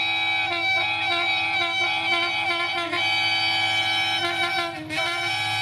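Locomotive air horn giving one long, loud two-tone blast that wavers in pitch and dips briefly a couple of times, as the engineer plays the horn.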